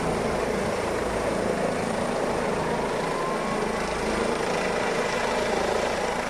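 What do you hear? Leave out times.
Rescue helicopter hovering low overhead: a steady turbine whine over the continuous beat and rush of the rotor.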